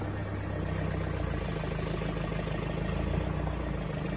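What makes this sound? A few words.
tractor engine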